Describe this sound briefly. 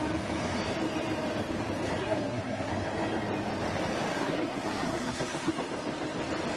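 Double-stack intermodal freight train's well cars rolling past at speed: steady noise of steel wheels on the rails, with a constant hum.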